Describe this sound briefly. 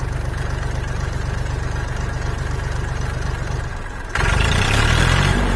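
Engine sound of a motor vehicle, laid over the toy footage, running steadily with a low pulsing rumble.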